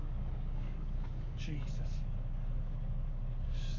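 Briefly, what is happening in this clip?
Heavy-duty tow truck's diesel engine idling steadily, heard inside the cab.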